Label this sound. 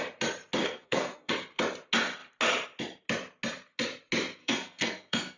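frost scraping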